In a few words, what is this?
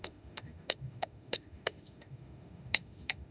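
hand slap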